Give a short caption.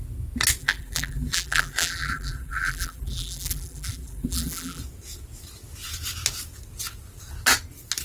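Sharp plastic clicks and snaps from a flip-key remote shell being worked by hand, its spring-loaded key blade flipping and the shell pressed together.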